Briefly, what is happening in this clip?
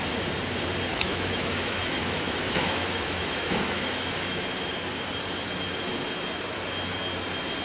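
Diesel railcar idling at a station platform: a steady low hum.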